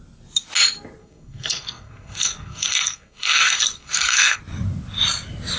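Poker chips clicking and rattling together as a pot is raked in and stacked: a run of separate sharp clicks and short clattering rattles.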